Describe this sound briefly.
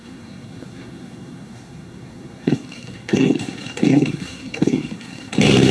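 Husqvarna two-stroke chainsaw being started after a quiet stretch.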